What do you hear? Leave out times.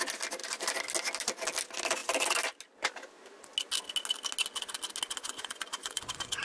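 Knife blade cutting around a thin metal aerosol can.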